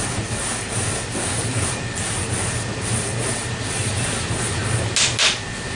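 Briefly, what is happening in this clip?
Hands rolling soft butter-cookie dough into a long log on a wooden tabletop: faint rubbing in quick, repeated back-and-forth strokes.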